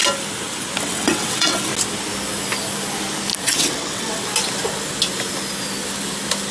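Steel cookware being handled: a handful of scattered light clinks and taps as steamed momos are lifted from a steel steamer pot onto a steel tray, over a steady hiss and a low hum.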